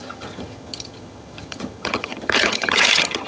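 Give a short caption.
School supplies and their plastic packaging being handled: soft rustles and small clicks.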